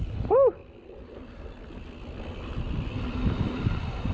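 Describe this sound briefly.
Mountain bike rolling over a dirt singletrack: tyre rumble and rattle with wind on the microphone.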